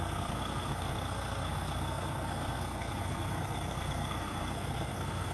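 DAF XF truck's diesel engine idling steadily, heard from outside beside the cab; the sound cuts off abruptly just before the end.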